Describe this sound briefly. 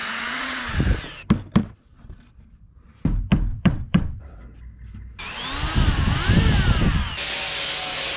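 Workshop power tools in quick succession: a heat gun blowing and winding down as it is switched off, motors spinning up and down, and a long stretch of grinding noise from a belt sander shaping wood.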